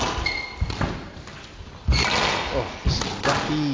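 Squash ball being struck by rackets and hitting the court walls in a rally: a string of sharp thuds, the loudest about two seconds in, with short high squeaks from court shoes on the floor.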